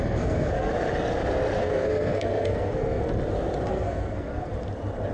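A bicycle being ridden: a steady rumble of the tyres on the street and on cobblestone paving, with two short high clicks about halfway through.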